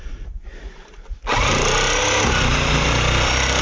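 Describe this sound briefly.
Corded Chicago Electric reciprocating saw running as it cuts into a nailed wooden pallet.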